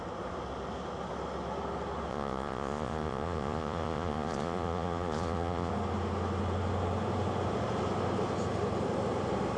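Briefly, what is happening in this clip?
Class 43 HST power car's diesel engine running with a steady low note, growing steadily louder as the InterCity 125 draws near at low speed and passes.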